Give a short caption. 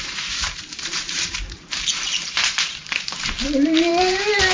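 Plastic wrap crinkling and crackling as it is pulled off the handle of a timber peavey (cant hook), with a few sharp snaps.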